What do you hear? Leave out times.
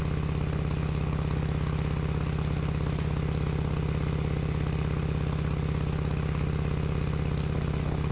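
Harley-Davidson Shovelhead FLH V-twin engine running at a steady, unchanging speed.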